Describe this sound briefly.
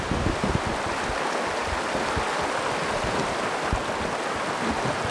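Steady rush of flowing river water.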